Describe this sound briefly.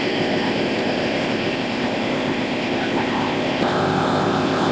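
Outdoor crowd ambience: many people talking indistinctly over a steady low hum, the sound changing abruptly several times.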